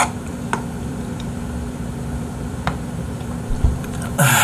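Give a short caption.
A man blowing his nose into a tissue, with a cold.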